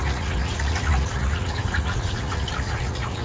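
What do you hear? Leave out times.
Water trickling and dripping steadily into a shallow fish tank over a low, steady pump hum.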